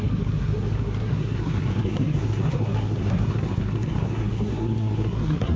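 1971 VW Beetle's rebuilt air-cooled flat-four engine running at a steady pitch as the car drives along, heard through the open window.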